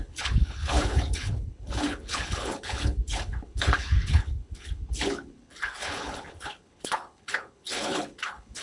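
Cow being hand-milked by two people: streams of milk squirting into a stainless steel pot, a quick run of short squirts, a few each second.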